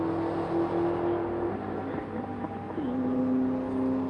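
Engines of two drag-racing cars pulling hard down the strip, one of them a 2003 Mustang Cobra's supercharged V8. The dominant engine note climbs in pitch, breaks off about one and a half seconds in, and about a second later comes back lower and climbs again, as at a gear change.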